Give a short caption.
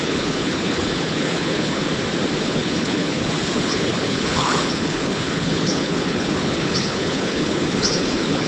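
Steady rushing of a river flowing over stones.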